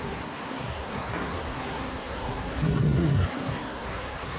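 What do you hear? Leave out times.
Heavy rain and hail pelting down in a severe thunderstorm: a steady, dense hiss.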